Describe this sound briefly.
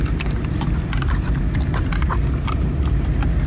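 Wild horses close beside a car window: scattered short clicks and crunches, from hooves shifting on gravel and apples being chewed, over a steady low rumble.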